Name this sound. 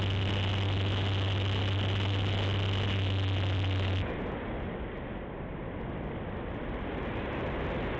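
model airplane motor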